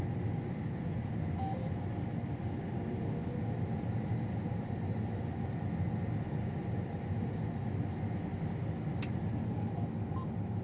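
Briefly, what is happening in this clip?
Combine harvester running steadily while cutting, a constant low drone with a steady whine over it.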